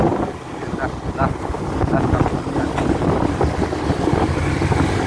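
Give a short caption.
Motorcycle engine running under way, heard from the rider's seat with wind buffeting the microphone.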